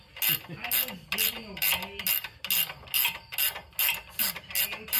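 Ratchet wrench being swung back and forth on a sway bar link nut, a burst of pawl clicks on each return stroke, about two strokes a second.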